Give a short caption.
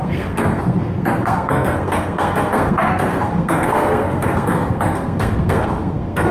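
Table tennis rally: a ping-pong ball clicking back and forth off the bats and the table, one bat faced with long-pimpled rubber (Butterfly Ilius S), in a quick steady rhythm.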